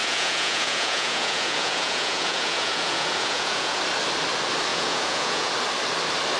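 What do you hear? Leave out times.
Steady loud rush of water churned up in a riverboat's wake.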